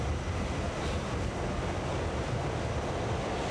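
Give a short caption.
Interior of an R68 subway car running through a tunnel: loud, steady rumble of the wheels on the track and the car in motion, with faint steady high-pitched whines running through it.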